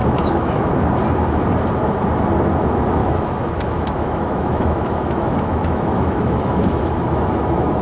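Steady road and engine noise inside a moving car's cabin, with a few faint clicks.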